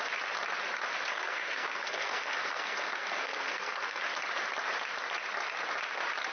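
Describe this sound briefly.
Audience applauding, breaking out suddenly and keeping up at a steady, dense level.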